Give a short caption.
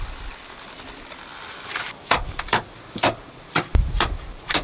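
A trowel striking and scraping against an earth and clay wall.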